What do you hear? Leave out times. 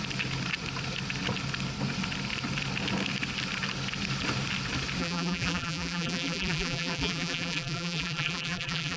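Wind buffeting the microphone and water rushing along the hull of a sailing yacht under way: a steady, dense rush with a low hum underneath.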